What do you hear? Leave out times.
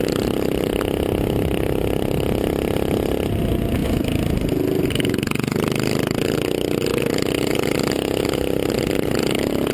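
A small dirt bike's engine running hard, heard from a camera mounted on the bike.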